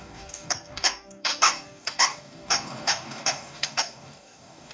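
Plush squeaky dog toy squeaked again and again as a Siberian Husky bites and chews it: a quick run of sharp squeaks, about two or three a second, each dropping in pitch, from about a second in until near the end.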